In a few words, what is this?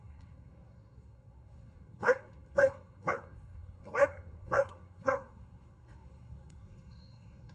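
dog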